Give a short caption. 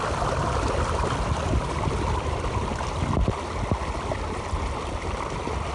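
Steady rush of running water from a monsoon stream, with a few sharp clicks scattered through it.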